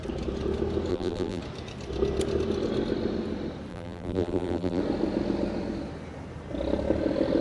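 A fishing boat's diesel engine running in repeated surges. The engine rises for one to two seconds, then falls back, about every two seconds, as the throttle is opened and eased off again and again.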